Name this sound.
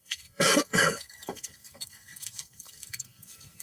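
cough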